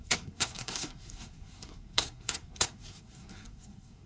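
Tarot cards handled and shuffled: a few short, sharp card snaps and taps, two near the start and three more about one and a half seconds in.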